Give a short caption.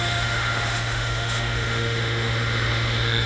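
A steady low hum with faint overtones, as from a motor or electrical equipment running.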